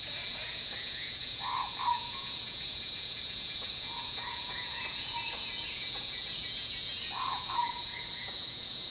華龍巷, 魚池鄉 Nantou County - Insect and Bird sounds
Insect sounds, Cicada sounds, Bird sounds
Zoom H2n MS+XY
Nantou County, Yuchi Township, 華龍巷43號, 8 June 2016, ~07:00